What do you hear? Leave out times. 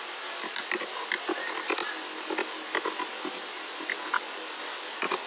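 Computer keyboard being typed on: irregular light key clicks with a few louder strokes among them, as a short message is typed out and sent.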